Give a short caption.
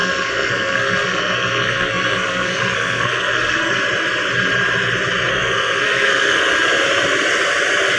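Kobelco SK200 crawler excavator's diesel engine running steadily under load as it digs and swings.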